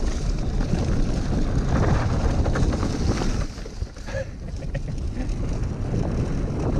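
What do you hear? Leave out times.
Wind buffeting the microphone of a camera riding on an electric mountain bike.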